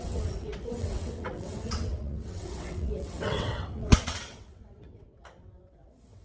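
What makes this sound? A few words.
barbell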